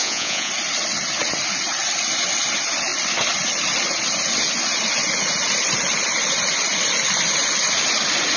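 Waterfall rushing steadily as water spills down over rocks, with a single small click about three seconds in.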